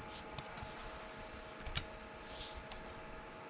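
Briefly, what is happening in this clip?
Computer mouse clicking, a dozen or so sharp clicks, mostly in quick pairs like double-clicks, over a faint steady hum.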